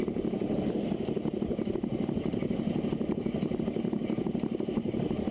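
Narrow-gauge steam locomotive No. 4 Loch running at speed: a steady mix of exhaust beats and wheel-and-rail clatter, with no whistle.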